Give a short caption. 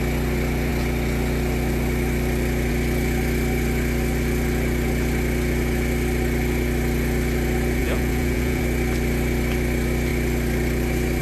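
Kohler engine driving a fire pump skid, running steadily at constant speed under load, with the hiss of a water jet from a fire hose.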